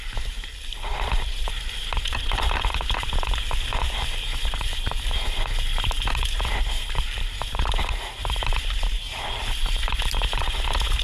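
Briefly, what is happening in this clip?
Santa Cruz Megatower enduro mountain bike riding fast down a dirt singletrack: wind rumbling over the action camera's microphone, tyres rolling over dirt, roots and rocks, and an irregular rattle of chain and suspension knocks throughout.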